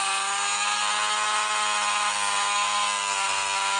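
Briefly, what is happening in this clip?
Guild rotary multi-tool spinning a cutting disc through the metal rail of OO gauge model railway track: a motor whine that sags in pitch each time the disc bites, over a high grinding hiss.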